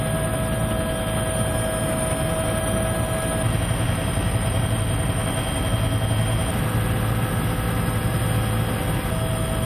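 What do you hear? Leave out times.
Helicopter cabin noise heard from inside: a steady low drone with the engine's steady whine over it, its tones shifting slightly a few times.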